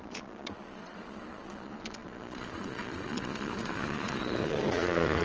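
Ford Bronco SUV on 35-inch off-road tyres driving toward the listener on a dirt track and passing close by: engine and tyre noise swell steadily and peak about five seconds in.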